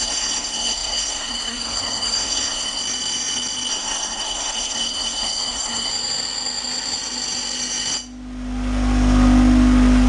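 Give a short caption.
Electric bench grinder running with a steady low hum.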